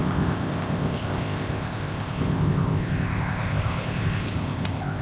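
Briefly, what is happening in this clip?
Steady outdoor background noise.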